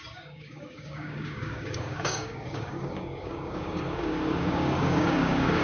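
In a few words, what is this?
metal parts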